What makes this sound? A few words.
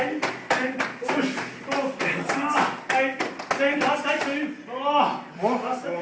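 punches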